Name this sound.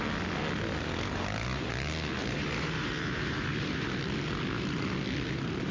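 ATV engine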